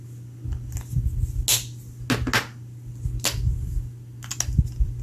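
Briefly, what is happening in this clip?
Handling noise: irregular light clicks and knocks of small hard objects being moved about, about a dozen of them.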